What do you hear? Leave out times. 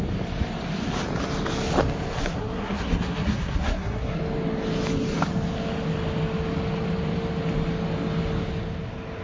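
Boat engine running steadily at low speed, a low, even hum, while motoring through a marina.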